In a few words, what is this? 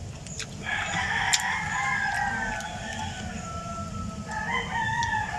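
rooster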